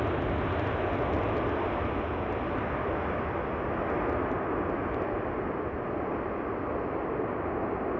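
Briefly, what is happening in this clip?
Airbus A350 airliner's Rolls-Royce Trent XWB jet engines during the landing rollout.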